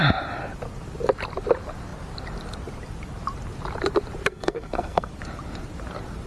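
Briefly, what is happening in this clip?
Water sloshing and gurgling close to the microphone while fishing gear is handled, with scattered small clicks and knocks.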